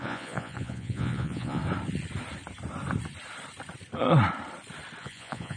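Mountain bike pedalled slowly up a dirt trail: tyres rolling over dirt and roots, with chain and drivetrain noise. About three and a half seconds in there is a short sound that falls in pitch.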